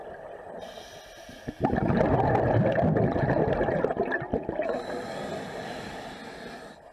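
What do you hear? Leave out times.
A scuba diver breathing through a regulator underwater.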